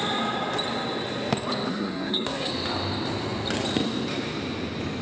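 Badminton rally: three sharp clicks of rackets striking the shuttlecock, with high squeaks of court shoes on the court mat over the noise of a large hall.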